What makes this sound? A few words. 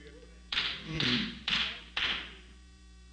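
strikes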